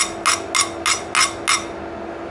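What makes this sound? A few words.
spoon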